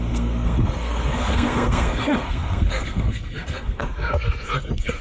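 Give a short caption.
Footsteps and phone-handling rustle while walking over gravel and grass.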